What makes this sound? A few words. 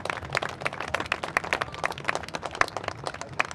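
applause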